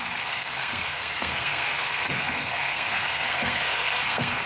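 Vegetables sizzling in a kadhai over a high gas flame, with a wooden spatula scraping and knocking against the pan every second or so as they are stirred. The hiss is the water from the vegetables cooking off.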